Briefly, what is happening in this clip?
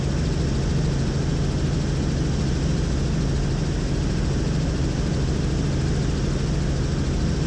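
Helicopter in flight: steady, loud engine and rotor noise with a strong low hum that holds level.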